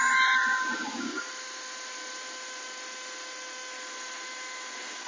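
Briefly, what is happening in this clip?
Cordless drill running as it drives a screw for a cable strap.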